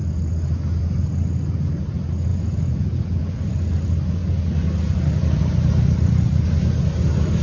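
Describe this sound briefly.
Steady low engine drone, as of a motor vehicle running.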